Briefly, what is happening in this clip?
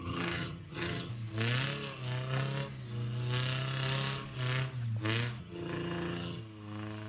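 An off-road 4x4's engine revving.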